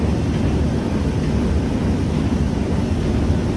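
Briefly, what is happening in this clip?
Steady, deep machinery noise filling a Tetra Pak carton filling hall, unbroken and without any beat.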